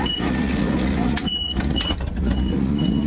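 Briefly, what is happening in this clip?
A tram's door-closing warning beeper.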